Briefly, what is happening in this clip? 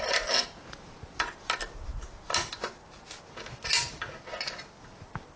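Hand assembly on an aluminium V-slot extrusion frame: a hex key and small metal parts scraping and clicking as a bracket plate is screwed on.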